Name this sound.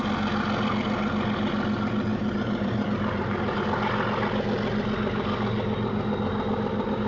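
diesel locomotive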